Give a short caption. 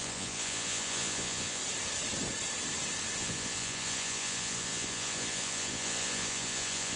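Eurocopter EC135 helicopter running on the ground with its main rotor turning: a steady turbine whine, high-pitched and unbroken, over the engine and rotor noise.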